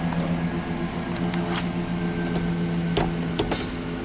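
A few sharp clicks from a column shift lever being worked against the park lock, over a steady low hum in the truck cab. The lever will not come out of park with the brake held: the brake-shift interlock stays locked, tied to a brake switch circuit fault (code C0161).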